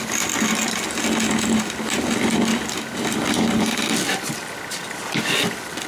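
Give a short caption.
Vintage Polish PWWE10 two-speed hand drill being cranked to bore a twist bit into a wooden board.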